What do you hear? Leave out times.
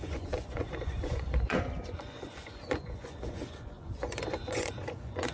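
Hand tools and engine parts being handled in a car's engine bay, giving scattered clicks and knocks.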